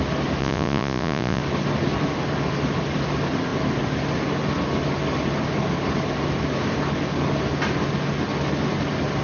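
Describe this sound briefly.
Indesit IDC8T3 8 kg condenser tumble dryer running mid-cycle: a steady low hum over an even whirring of the turning drum and fan, with a few faint clicks.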